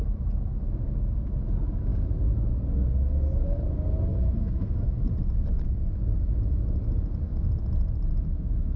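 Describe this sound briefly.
Car driving along a road: a steady low rumble of engine and tyres.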